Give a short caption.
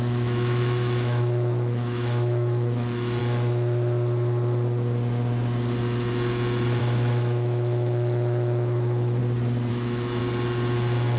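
Turboprop airliner's engines and propellers at takeoff power during the takeoff roll and climb, heard from inside the cabin beside the propeller.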